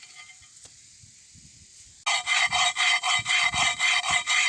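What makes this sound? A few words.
stone shaft grinder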